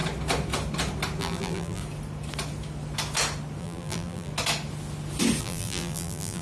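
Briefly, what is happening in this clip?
Short-nap paint roller on an extension pole being worked over a wall with emulsion paint, making a quick run of light clicks as it rolls.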